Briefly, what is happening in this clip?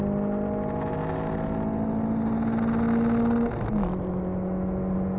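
Car engine heard from inside the cabin, pulling hard through the gears.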